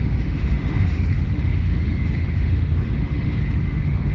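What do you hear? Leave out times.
Cabin running noise of a Tokaido Shinkansen bullet train travelling at speed: a steady low rumble.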